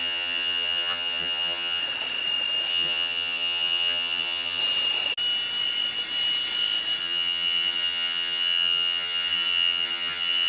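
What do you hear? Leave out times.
Forest insects droning.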